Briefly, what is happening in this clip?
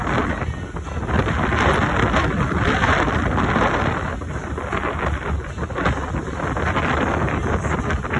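Wind buffeting the microphone over the rush of a sportfishing boat's wake and engine while it trolls through rough sea.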